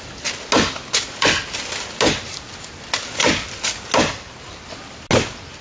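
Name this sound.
chopping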